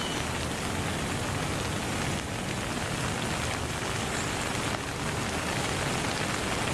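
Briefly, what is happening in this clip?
Steady rain-like hiss at an even level, with a few faint, brief high chirps scattered through it.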